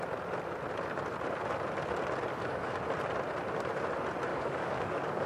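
Heavy rain falling outside, heard from inside a room: a steady, muffled rush of rainfall with faint scattered ticks of drops.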